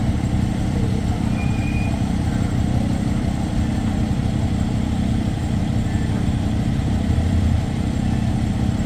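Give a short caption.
A motor vehicle's engine running with a steady low hum.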